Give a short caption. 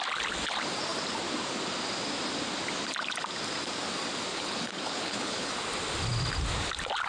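Hands and feet splashing and sloshing in shallow muddy water while groping through the mud for freshwater mussels.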